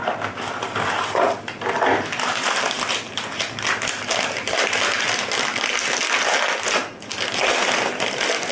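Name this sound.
plastic packaging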